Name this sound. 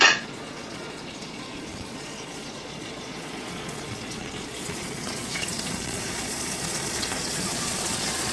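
frying fish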